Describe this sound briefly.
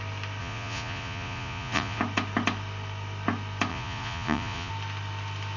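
Aoyue INT852A+ hot air rework station running with a steady low hum while desoldering a chip.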